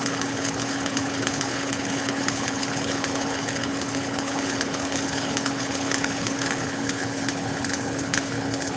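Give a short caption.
Shielded metal arc (stick) welding arc crackling and sizzling steadily as a 7018 electrode runs a cover pass on a steel pipe joint.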